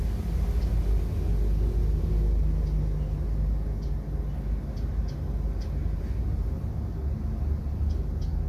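A steady low rumble, with a few faint, very short high chirps or ticks scattered through it.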